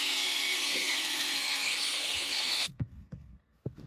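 Electric animal shearing clipper running with a steady high buzz as its blades cut through thick fleece; it cuts off abruptly about three seconds in, leaving a few faint knocks.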